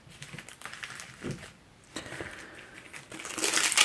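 Panini trading-card packet wrapper crinkling and tearing as it is handled and opened, starting about three seconds in, after a few faint taps of cards being set down.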